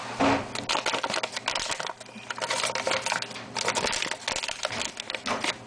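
Small gummy fruit bites being shaken out of a resealable snack pouch and pushed about on a countertop by hand: an irregular run of light taps and clicks with pouch crinkling.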